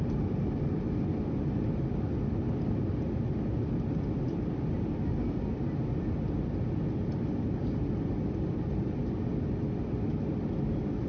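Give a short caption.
Steady low drone inside an airliner cabin in flight: engine and airflow noise, with a faint steady hum on top.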